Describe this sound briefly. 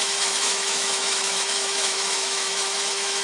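Mr. Coffee IDS77 blade coffee grinder grinding beans for a medium grind.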